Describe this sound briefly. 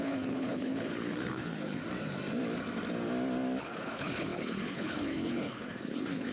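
Off-road motorcycle engine revving up and down as the bike is ridden on a dirt track, its pitch repeatedly climbing and dropping.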